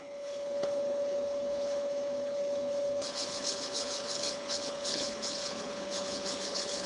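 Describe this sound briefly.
Electric arc welding on a steel tractor levelling-box rod: the arc crackles and spits in long runs while laying a weld bead, over a steady whine.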